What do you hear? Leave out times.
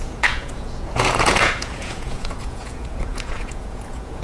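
Tarot deck being shuffled and handled: several short papery rustles and flicks at irregular intervals.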